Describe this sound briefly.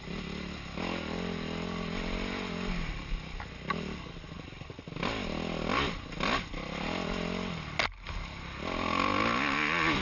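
Yamaha YZF250 four-stroke single-cylinder dirt bike engine being ridden hard, its revs rising and falling again and again under throttle and gear changes, with scattered knocks and clatter over rough ground.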